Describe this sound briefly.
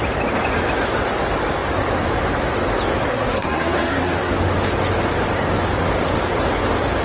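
A steady, high-pitched insect trill made of rapid even pulses, over a constant outdoor hiss.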